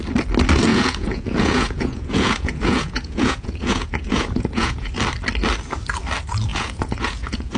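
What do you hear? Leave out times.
Close-miked chewing of crispy fried food, with a steady run of irregular crunches.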